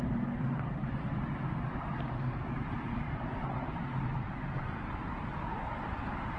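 City road traffic: a steady wash of passing cars with a low engine drone that fades about five seconds in.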